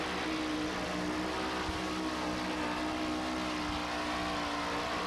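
Supercharged Arias engine of a two-wheel-drive super modified pulling truck running flat out at steady, high revs under load as it drags the weight-transfer sled.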